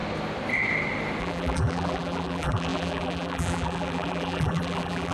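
Basketball bouncing on a court, a dull thud roughly once a second, over steady background noise. There is a brief high squeak about a second in.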